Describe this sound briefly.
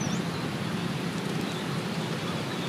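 Outdoor ambience: a steady low rumble.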